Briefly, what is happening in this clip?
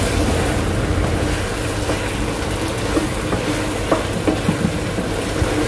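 Beef and vegetable stir fry sizzling steadily in a wok as a wooden spatula stirs it, with a few light knocks of the spatula against the pan; the dish is done cooking.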